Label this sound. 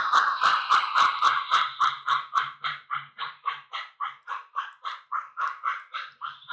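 model train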